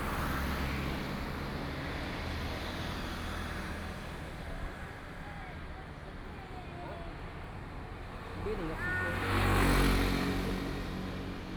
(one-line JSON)
{"title": "Sec., Jiaoxi Rd., Jiaoxi Township - walking on the Road", "date": "2014-07-07 09:37:00", "description": "Traditional Market, Very hot weather, Traffic Sound", "latitude": "24.82", "longitude": "121.77", "altitude": "13", "timezone": "Asia/Taipei"}